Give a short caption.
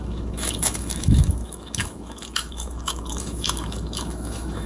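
Close-up crunching and chewing of a crisp, breadcrumb-coated tuna bread pie being eaten.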